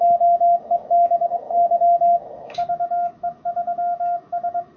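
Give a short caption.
Morse code from a Yaesu FTDX-10 HF transceiver: a steady mid-pitched CW tone keyed in dots and dashes at medium speed.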